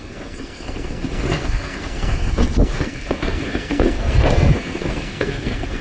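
Mountain bike rolling over rock: tyres grinding and the chain and frame rattling, with sharp knocks as the wheels hit rock, the loudest about two and a half seconds in.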